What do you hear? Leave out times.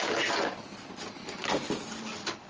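Cardboard toy box and plastic blister packaging being handled and opened: a busy run of rustling, scraping and tapping.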